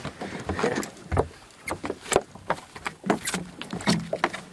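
Irregular knocks and clicks aboard a small fishing boat, over a steady noise of wind and water.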